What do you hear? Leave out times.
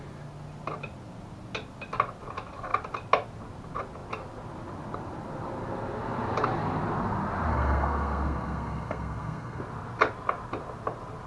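Irregular sharp metallic clicks and taps of hand tools and bolt hardware being worked while fitting a mobility scooter's front bumper to its frame.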